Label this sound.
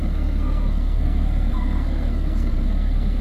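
vehicle engine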